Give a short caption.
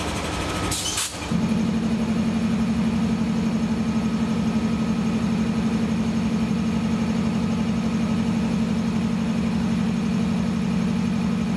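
Air compressor of an Amtrak GE P42DC diesel locomotive cycling over the steady running of the locomotive.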